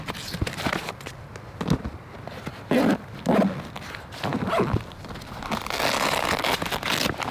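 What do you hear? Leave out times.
Hands working a backpack's side pouch: fabric rustling, knocks and clicks.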